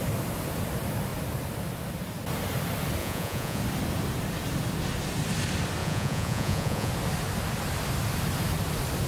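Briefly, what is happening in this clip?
Ocean surf breaking and washing up a black-sand and pebble beach in a steady roar of noise, with wind rumbling on the microphone underneath.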